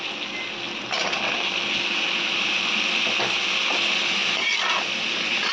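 Onion-tomato masala and sliced spiny gourd frying in oil in a metal kadhai, a steady sizzle that gets louder about a second in. It is stirred with a metal spoon that scrapes and knocks against the pan a few times.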